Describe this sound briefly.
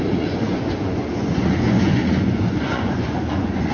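Wagons of a long freight train rolling past.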